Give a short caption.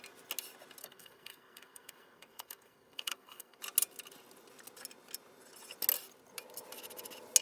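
Scattered clicks and knocks of wood and metal being handled at a wood lathe.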